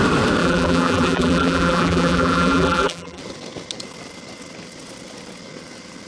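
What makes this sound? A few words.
machine hum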